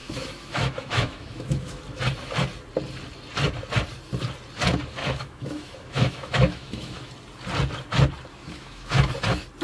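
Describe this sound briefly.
Hands squeezing and kneading salted wild garlic shoots in a stainless steel sink.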